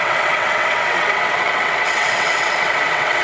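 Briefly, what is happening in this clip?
Small motor of a radio-controlled model vehicle running steadily, a constant whine with several steady tones, heard close up. A few brief hisses come and go over it.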